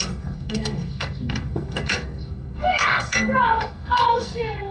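Irregular sharp metallic clicks and ticks from hand work with a tool on a mountain bike's frame and drivetrain near the crankset, one louder click about two seconds in. A voice talks in the background from about three seconds in.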